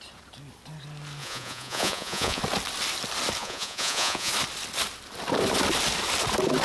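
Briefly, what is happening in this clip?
Dry leaf litter rustling and crunching in irregular bursts under footsteps and the handling of camp gear, with scattered sharp clicks and crackles.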